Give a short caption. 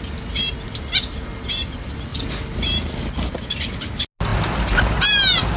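Caged finches calling.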